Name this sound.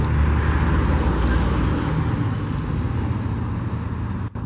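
finch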